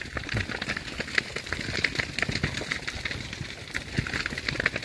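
Burning dry grass and brush crackling: a dense run of irregular sharp clicks and pops.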